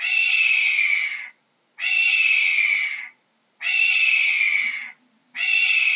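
A hawk calling: four long, harsh, rasping screams in steady succession, each about a second and a half long with a slight downward slide in pitch and a short pause between them.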